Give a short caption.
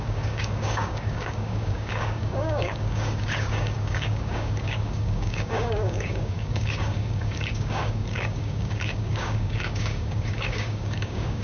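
Newborn Labrador Retriever puppies suckling while their mother licks them: faint wet smacking and clicking sounds, irregular throughout, with a few soft squeaks.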